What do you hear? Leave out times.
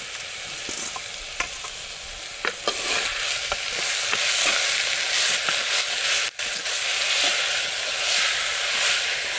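Onions and spices sizzling in hot oil in a clay pot, with the clicks and scrapes of a steel spoon against the pot.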